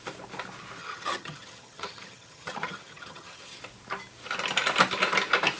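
Cloth rag being rubbed around inside a food mixer's opened plastic housing: faint rustling and scraping with light clicks and knocks against the plastic, getting busier and louder from about four and a half seconds in.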